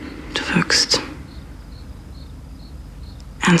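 A short breathy whisper about half a second in, over quiet room tone with a faint, regular high chirping like crickets. A voice starts speaking near the end.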